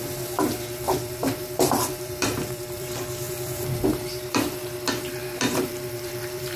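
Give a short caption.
Wooden spatula stirring and scraping vegetables and chicken around a large aluminium wok in a dozen or so irregular strokes, with the food sizzling underneath.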